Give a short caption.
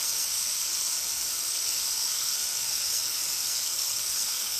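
Waterfall splashing steadily, overlaid by a continuous high-pitched buzzing of summer cicadas; the sound stays even throughout.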